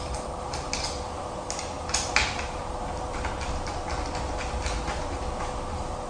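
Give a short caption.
Irregular light clicks and taps of clear acrylic and metal clock-kit parts being handled and fitted together by hand, a dozen or so spread out.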